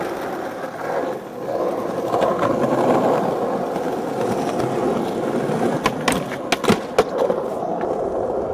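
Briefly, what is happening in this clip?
Skateboard wheels rolling over rough asphalt with a steady noise. Several sharp clacks of the board hitting the pavement break through it.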